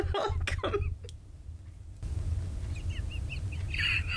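A woman's laughter: a few loud bursts, then after a short lull a long run of high, squeaky giggles stifled behind her hand.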